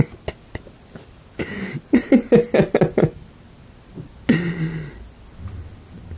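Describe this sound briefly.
Small puppy yipping and growling as it play-wrestles with a hand. Short scattered sounds.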